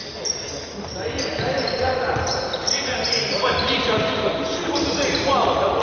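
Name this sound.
referee whistle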